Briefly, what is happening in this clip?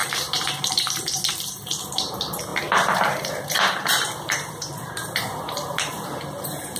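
Cashew pieces frying in hot fat in a kadai, with a light sizzle, while a metal slotted ladle stirs them and clicks and scrapes against the pan.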